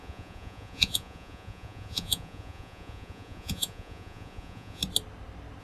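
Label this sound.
computer mouse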